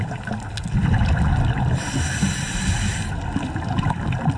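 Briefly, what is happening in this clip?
A scuba diver breathing through a regulator in a slow, even cycle.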